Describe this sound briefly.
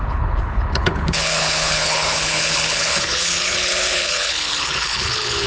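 Scattered metallic clicks and knocks of steel rebar and a steel pipe lever against a bending jig made of steel angle brackets on boards, over a steady low rumble.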